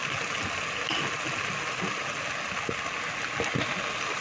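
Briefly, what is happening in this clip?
A pot of potato-leaf stew with chicken boiling: a steady hiss of bubbling with scattered pops and clicks.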